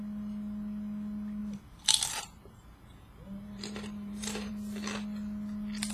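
A mobile phone on vibrate buzzing in two long steady pulses, stopping for under one and a half seconds in between. Over it come a crisp crunch about one and a half seconds in and then crunchy bites and chewing of a sub sandwich.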